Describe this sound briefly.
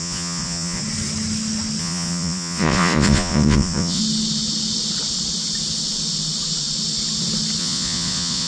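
Insects buzzing steadily in a high chorus.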